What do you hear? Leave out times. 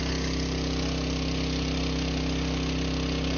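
Motor-driven pressure washer pump running steadily, with the hiss of its water jet spraying onto engine parts in a metal tray.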